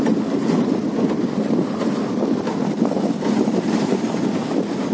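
Safari jeep driving along a dirt forest track: a steady rumble of engine and tyres on the rough ground.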